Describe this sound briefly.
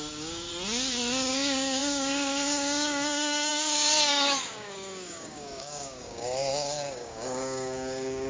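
HPI Baja 5B RC buggy's ported two-stroke engine, with a reed-valve case and a TGN tuned expansion pipe, revving hard as the car is driven. It climbs to high, steady wails, and its pitch dips and climbs again several times as the throttle is lifted and reapplied. It fades while the car is farther off.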